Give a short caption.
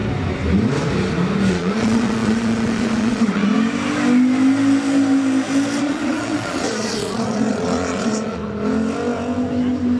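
Rally car engines being driven hard on a gravel course, revving high and dropping back as the cars brake, slide and accelerate.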